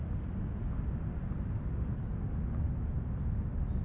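Steady low rumble of outdoor city noise, with faint regular footsteps on a concrete sidewalk.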